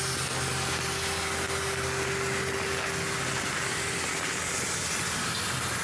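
Can-Am Outlander ATV on Camoplast Tatou 4S track kits, its engine running with a steady hum under a hiss.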